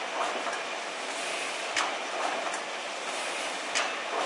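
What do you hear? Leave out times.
Pasquato automatic sheet-cutting machine running steadily.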